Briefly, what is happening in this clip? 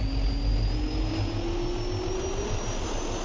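Jet engine turbine spooling up: a slowly rising whine over a steady rush of air.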